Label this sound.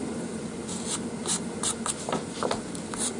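pencil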